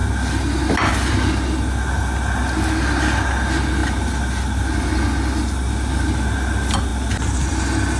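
Fish being pressed and turned in a dry cornmeal and flour coating in a glass bowl, a faint rustle over a steady low hum, with one sharp click about half a second in.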